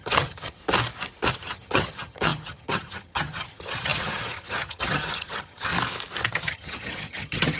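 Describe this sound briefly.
Slime being squeezed, pressed and stretched by hand, making a dense run of quick sticky clicks and crackles, from a slime with crunchy bits mixed in among others.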